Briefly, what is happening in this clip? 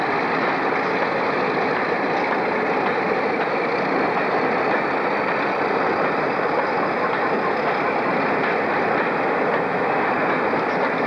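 Passenger train's coaches rolling along the rails as the train pulls away, a steady, continuous rail noise.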